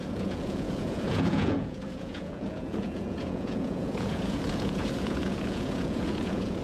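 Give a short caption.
Kubota SVL75-2 diesel compact track loader running a Skidpro brush cutter head: a loud, steady machine rumble with the cutter's dense churning noise.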